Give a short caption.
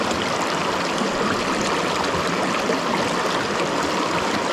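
Small mountain freestone creek running over rocks and riffles: a steady, even rush of water.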